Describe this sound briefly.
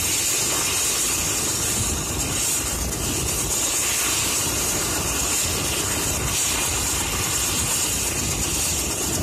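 Mil Mi-8 helicopter running on the ground with its twin turboshaft engines and rotors turning: a loud, steady turbine hiss over a rumbling rotor noise.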